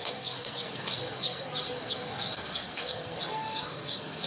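A bird repeating one short, high chirp at an even pace, about three times a second. Two sharp clicks come just after the start.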